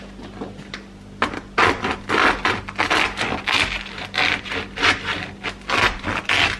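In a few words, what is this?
faucet, bread knife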